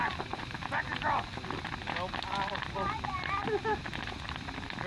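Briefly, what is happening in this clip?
Large wood bonfire burning, crackling with frequent sharp, irregular pops and snaps, with people talking in the background.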